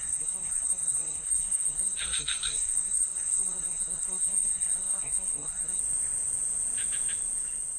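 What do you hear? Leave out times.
Steady, high-pitched drone of insects in the streamside vegetation.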